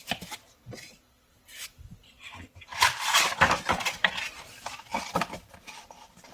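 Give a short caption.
Paper rustling and pages turning as printed instruction booklets are handled and leafed through, with small taps and scrapes of the paper.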